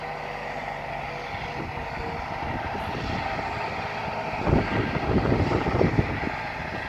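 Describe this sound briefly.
Tractor engine running steadily as it pulls a slurry tanker spreading slurry across a field, with louder rushes of noise every so often.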